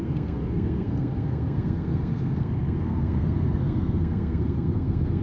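Cummins Onan QD 12500 12.5 kW diesel generator, driven by a three-cylinder Kubota engine, running steadily with a low, even hum much like an air conditioner.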